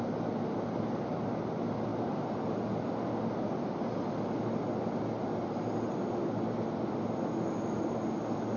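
Steady hum and whir of a stationary electric commuter train at the platform, with a thin high whine joining in about one and a half seconds in.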